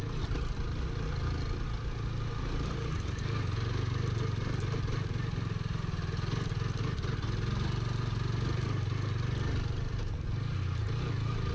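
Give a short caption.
TVS Apache 160 cc single-cylinder motorcycle engine running steadily while riding over a rocky dirt track, under a heavy low rumble on the bike-mounted camera's microphone.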